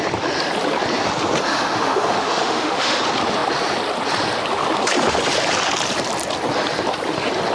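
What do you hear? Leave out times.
Wind buffeting the microphone and choppy water slapping against a small inflatable PVC boat, a steady rushing noise with a few scattered knocks.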